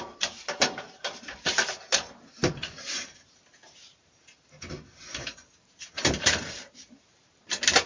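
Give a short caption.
Aluminium stepladder being handled and set up, giving irregular metal clicks, clanks and rattles.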